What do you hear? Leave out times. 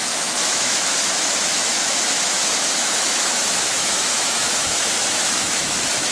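Rushing mountain stream cascading close by.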